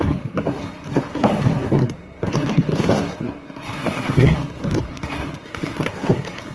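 Items being rummaged through in a cardboard box: bags and wrapping rustling, with objects knocking against each other and the box. There is a louder knock a little under four and a half seconds in.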